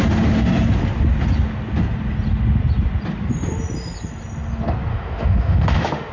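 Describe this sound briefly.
Rear-loader garbage truck running.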